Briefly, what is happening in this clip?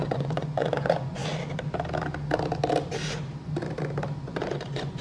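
Hand scissors cutting through thick watercolor paper along a straight line, in a series of short, irregular snips.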